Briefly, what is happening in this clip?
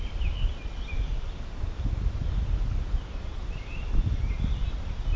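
Uneven low rumble of wind and handling on the microphone.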